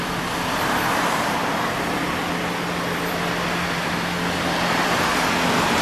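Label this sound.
road traffic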